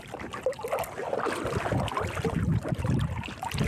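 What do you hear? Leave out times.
Hands pulling a wet fishing net through the water beside a small boat: irregular splashing and dripping with scattered small knocks.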